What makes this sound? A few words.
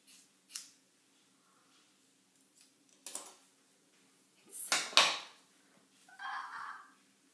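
scissors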